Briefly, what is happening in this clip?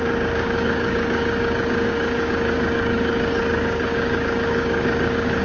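A vehicle engine idling with a steady hum.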